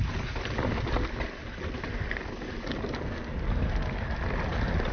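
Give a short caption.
Wind buffeting the microphone over the rumble of mountain-bike tyres on a rough dirt trail, with scattered clacks and rattles.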